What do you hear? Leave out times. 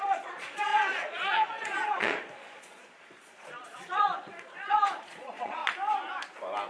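Players and spectators at an Australian rules football match shouting and calling out in overlapping bursts, with a few sharp knocks among them.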